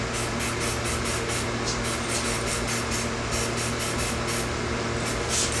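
Aerosol spray-paint can with a trigger handle, hissing in a rapid string of short spurts, several a second, with a brief pause near the end: spot-spraying in short bursts to keep overspray down.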